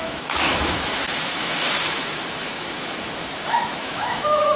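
A person plunging feet-first into a deep pool from a cliff: one sharp splash about half a second in, then churning water. Near the end someone lets out a long held whoop.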